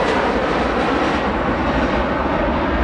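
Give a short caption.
Embraer ERJ-190's twin GE CF34 turbofans spooling up to takeoff power.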